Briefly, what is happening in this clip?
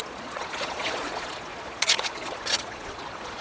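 Shallow river water rushing steadily around a wader's legs.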